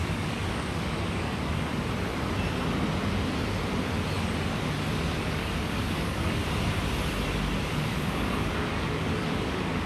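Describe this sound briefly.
Steady city road traffic noise, a constant low rumble of passing cars and buses with no single vehicle or event standing out.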